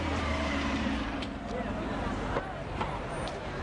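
City transit bus driving past close by, its engine's low hum fading about a second in, with other street traffic going by.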